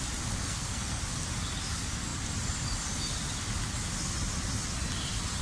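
Small campfire of sticks burning: a faint, steady low noise with a few soft, short high sounds over it.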